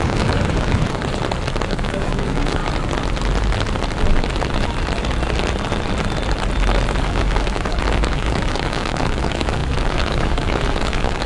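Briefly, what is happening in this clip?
Rain falling on wet pavement.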